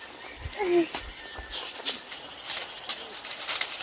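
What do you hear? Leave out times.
Dry broom-grass stalks crackling and ticking irregularly as they are handled and bound with string into a hand broom.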